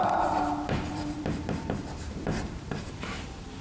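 Chalk writing on a chalkboard: a handful of short, sharp taps and scratches, spaced irregularly, as a word is written out.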